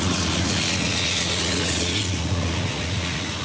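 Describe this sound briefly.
Norfolk Southern freight train passing close below.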